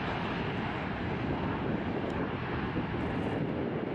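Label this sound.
jet engine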